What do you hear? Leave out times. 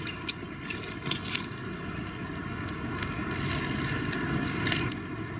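Beef sizzling on the wire grate of a mini shichirin charcoal grill, a steady hiss with scattered pops and crackles.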